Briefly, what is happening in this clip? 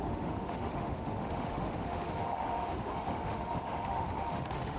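Passenger train running at speed on an elevated viaduct, heard through an open carriage window: a steady rush and rumble of wheels on the rails, with a mid-pitched hum that swells and fades a few times.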